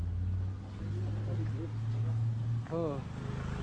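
A vehicle engine idling: a steady low hum that rises slightly in pitch about a second in. A man's short voice comes in near the end.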